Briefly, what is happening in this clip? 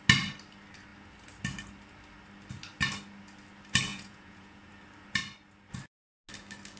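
Popcorn kernels popping in a lidded frying pan.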